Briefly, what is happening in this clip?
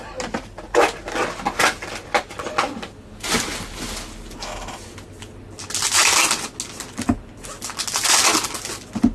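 Panini Contenders football card packs being torn open by hand.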